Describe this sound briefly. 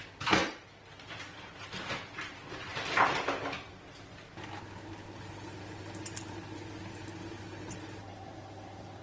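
Raw turkey pieces being seasoned by hand in a stainless steel bowl.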